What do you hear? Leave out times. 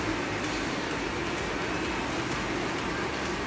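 Diesel engine of a Marcopolo Paradiso G7 double-decker coach running steadily as the bus manoeuvres at low speed.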